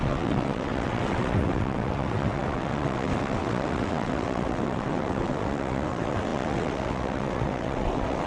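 Whitewater rapids rushing around an inflatable raft, a steady, even rush of water with wind buffeting the camera's microphone.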